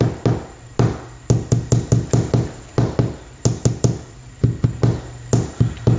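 Fingertip or knuckle tapping on a hardwood floorboard, quick knocks in short runs, sounding hollow where the board has delaminated and lifted into a bubble. A louder thump comes near the end.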